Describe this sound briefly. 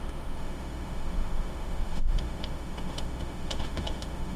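Typing on a computer keyboard: scattered keystrokes at an SSH password prompt, with three louder key presses spread through, over a faint steady hum.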